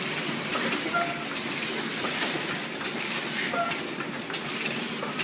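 Automatic vial cartoning machine running, with a sharp hiss of released compressed air from its pneumatics about every second and a half, four times, over a steady mechanical clatter.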